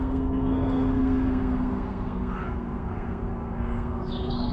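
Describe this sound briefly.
Car engine and road noise while driving, the engine note holding fairly steady.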